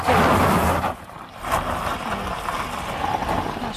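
Chevrolet sedan moving slowly across a gravel yard: engine running and tyres crunching on gravel. A loud rumble of wind on the microphone comes about half a second in.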